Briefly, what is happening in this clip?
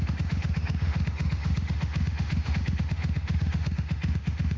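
Suzuki VS800 Intruder V-twin idling through an aftermarket Jardine exhaust, with an even, loud exhaust beat.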